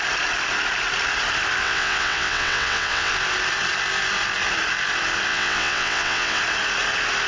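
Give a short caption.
Sprint car's 602 crate small-block V8 running hard around a dirt oval, heard from inside the cockpit: a loud, continuous engine note that rises and falls as the car goes down the straights and through the turns.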